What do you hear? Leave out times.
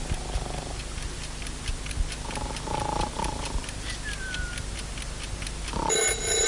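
A clock ticking steadily.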